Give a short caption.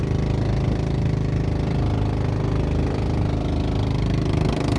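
Outrigger boat's engine running steadily at cruising speed, a loud continuous mechanical drone.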